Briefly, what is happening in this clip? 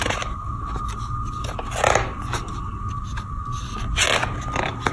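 Pages of a large hardcover book being turned by hand.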